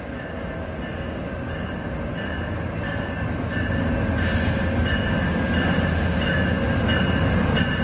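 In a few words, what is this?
diesel locomotive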